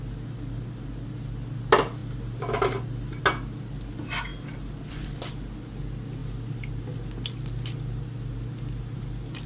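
A few short knocks and clinks of a utensil against a pressure cooker pot as the rice inside is checked for doneness, over a steady low hum.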